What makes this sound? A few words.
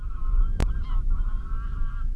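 geese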